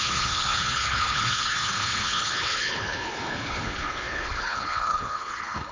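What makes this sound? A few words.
circular saw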